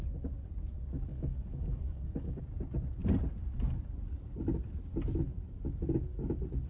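A vehicle driving slowly over a rough dirt woods trail, heard from inside the cab: a steady low rumble with repeated knocks and rattles as it jolts over the bumps, the hardest jolt about three seconds in.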